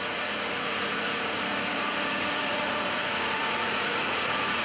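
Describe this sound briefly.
Cotton gin machinery running while a module feeder feeds a cotton module into the gin: a steady mechanical din with several humming tones, growing steadily louder.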